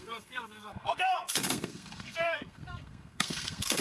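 DShK 12.7 mm heavy machine gun firing short bursts: one about one and a half seconds in, then two close together near the end.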